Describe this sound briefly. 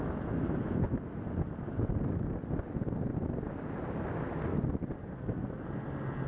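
RC plane's motor and propeller running in flight with wind rushing over the microphone.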